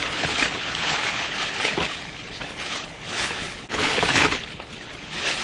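Tissue paper rustling and crinkling as it is pulled out of a gift bag, in uneven bursts.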